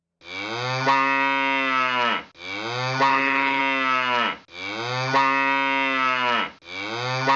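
A cow mooing four times in a row, the same recorded moo repeated back to back, each call about two seconds long and dropping in pitch at its end.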